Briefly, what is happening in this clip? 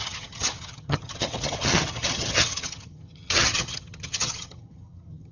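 Tissue paper crinkling and rustling as it is pulled out of a sneaker box, in two bouts.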